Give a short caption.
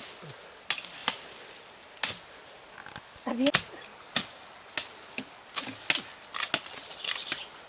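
Machete chopping at tree branches.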